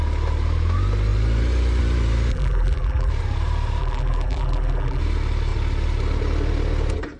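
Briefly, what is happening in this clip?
Car engine and road noise heard from inside the cabin while driving slowly, the engine note rising and falling.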